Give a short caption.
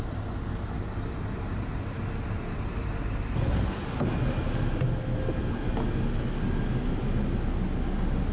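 City bus engine running with a steady low rumble.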